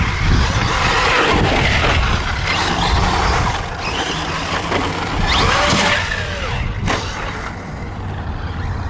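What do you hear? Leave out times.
Electric Traxxas 4x4 RC truck driven across grass: motor and tyre noise swelling and easing with the throttle.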